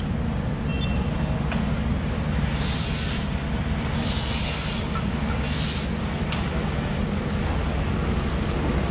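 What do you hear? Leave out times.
Steady low mechanical rumble.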